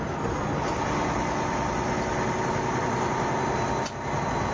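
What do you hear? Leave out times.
Heavy truck's engine running steadily under way, heard inside the cab over road noise, with the engine note briefly dropping out several times.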